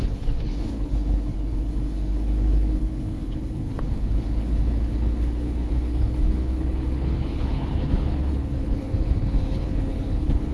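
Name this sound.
car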